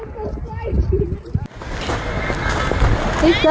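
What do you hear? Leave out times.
Outdoor voices.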